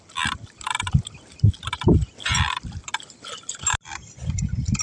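Small waves slapping and lapping against the side of a small boat in irregular splashes.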